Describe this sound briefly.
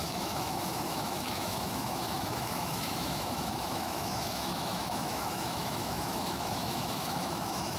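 Steady rushing of a mountain stream running over rocks, with now and then a light crinkle of plastic wrap being pulled off a metal grill grate.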